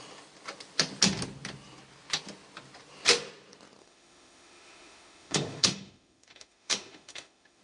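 Sharp metallic clicks and clunks of a key working a Bi-Lock cylinder in a Lockwood mortice lock, the bolt and latch snapping as the door is handled. The loudest clunk comes about three seconds in, with a quick pair of clicks about five and a half seconds in and a few more near the end.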